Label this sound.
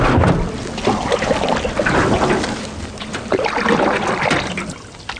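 canoe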